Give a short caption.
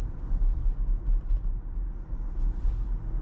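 Steady low rumble of tyre and road noise inside the cabin of a moving Tesla Model Y electric car.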